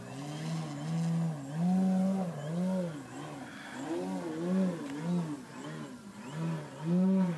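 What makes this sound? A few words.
RC plane propeller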